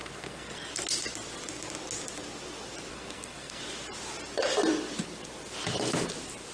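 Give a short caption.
Thick milkshake poured from a steel mixer jar into a glass over crushed ice.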